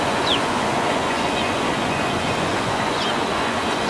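Short, quickly falling bird calls, about three in a few seconds, over a steady rushing outdoor background.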